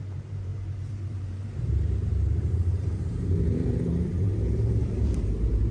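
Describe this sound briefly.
Exhaust of a Lexus LS460's 4.6-litre V8 through a one-off exhaust built from the mid-pipe back, a deep low rumble as the car drives past and away.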